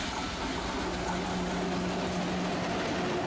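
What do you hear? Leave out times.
WAG-7 electric freight locomotive passing close at speed.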